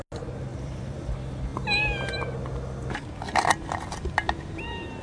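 Stray cats meowing: one meow about one and a half seconds in and a longer, falling meow near the end, with a few short clicks in between.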